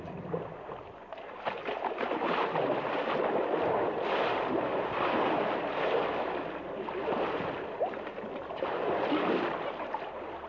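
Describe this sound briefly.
Hippos in a river: water sloshing and gurgling, with a few short, low grunts.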